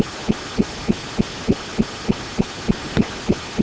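A low throb pulsing evenly about three times a second.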